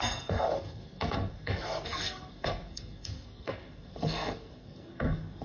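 Wooden spatula stirring thick curry gravy in a coated frying pan: irregular scrapes and knocks of the spatula against the pan, loudest near the start.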